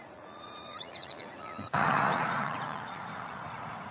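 A golf iron shot struck from the fairway about two seconds in: a sharp click, then a wash of noise that slowly fades.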